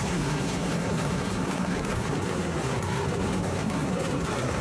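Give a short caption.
Plymouth Duster 340 drag car's V8 idles at the water box.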